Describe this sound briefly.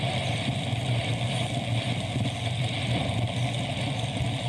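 Steady road noise heard while riding along a road.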